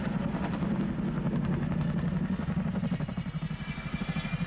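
Boeing CH-47 Chinook tandem-rotor helicopter flying overhead in a steep banking turn. Its twin rotors beat in a loud, rapid, even pulse.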